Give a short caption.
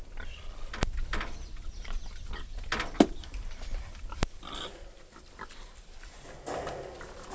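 Domestic pigs grunting in a pen while they are being moved around, with a few sharp clicks or knocks and a steady low rumble underneath.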